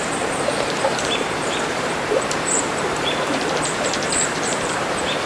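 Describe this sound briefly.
Wild forest ambience.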